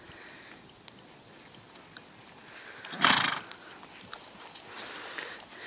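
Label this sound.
horse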